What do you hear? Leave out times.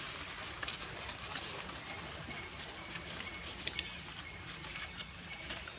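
Steady high-pitched drone of an insect chorus, with a few sharp clicks scattered through it.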